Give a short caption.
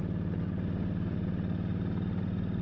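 Motorcycle engine running at a steady road speed, picked up by a camera on the chin of a full-face helmet.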